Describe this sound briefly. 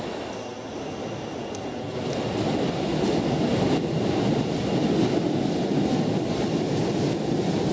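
Osaka subway Chuo Line electric trains. First a steady hum from a train standing at the platform.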